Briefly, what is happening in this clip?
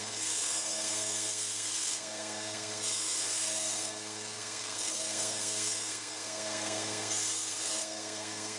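Small belt sander running steadily.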